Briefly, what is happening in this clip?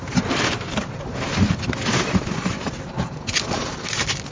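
Plastic bags and cardboard packaging rustling and crinkling as they are handled, with scattered light knocks.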